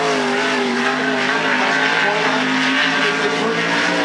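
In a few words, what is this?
race car engine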